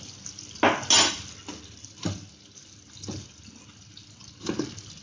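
Fried gulab jamuns dropped one at a time into boiling sugar syrup in a steel pan, each landing with a splash. The two loudest come about a second in, with smaller plops every second or so after.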